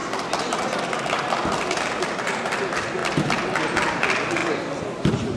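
Indistinct men's voices talking in a large hall, with many scattered sharp taps or knocks and one louder thump near the end.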